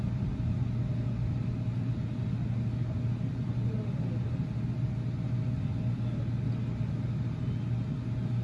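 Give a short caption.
Steady running noise inside a 2006 AnsaldoBreda P2550 light rail car in motion: a low, even rumble with a thin, steady whine above it.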